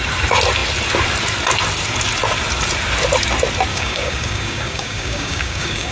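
Food frying in oil in a steel wok, a faint steady sizzle, with a metal spatula scraping and clinking against the pan; one sharper clink comes a little under one and a half seconds in.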